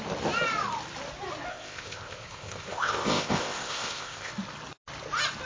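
A splash in a swimming pool as a child tumbles off a floating inflatable air-track mat into the water, about two and a half seconds in and lasting a second or so. Children's shouts are heard around it.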